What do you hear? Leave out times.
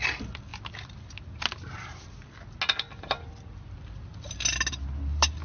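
Scattered metallic clicks and clinks of a socket and breaker bar being fitted onto and worked against a car wheel's lug nuts, a few of them ringing briefly.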